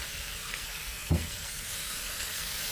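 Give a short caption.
Slices of beef sizzling steadily on a George Foreman electric griddle, a constant frying hiss.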